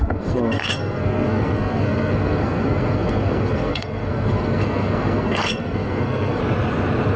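Three short metallic clicks and clinks as the parts of a removed, rusted air switching valve assembly are handled and knocked together, over a steady hiss.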